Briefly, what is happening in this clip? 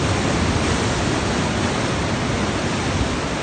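Atlantic surf breaking and washing over rocks and a stone pier wall.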